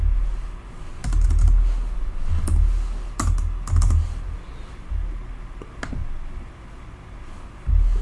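Computer keyboard keys being typed in short, irregular clusters of clicks with pauses between them.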